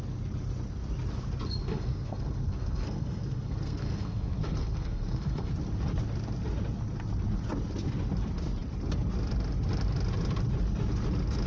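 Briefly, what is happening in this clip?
Car driving over a rough gravel dirt track, heard from inside the cabin.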